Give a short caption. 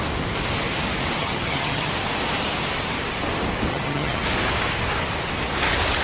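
Thunderstorm over the sea: a steady hiss of heavy rain and surf, broken again and again by sharp cracks of thunder.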